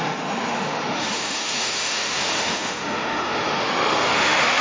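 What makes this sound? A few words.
bus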